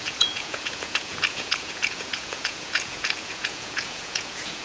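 Ragdoll cat lapping goat milk from a metal bowl: a steady run of small wet clicks, about three to four laps a second.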